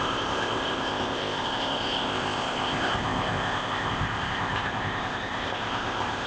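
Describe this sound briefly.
Small Chinese-made model steam engine running fast on steam from a home-made, kerosene-gel-fired vertical boiler: a steady, rapid mechanical running sound with the hiss of exhaust steam, while its propeller churns the water in a tub.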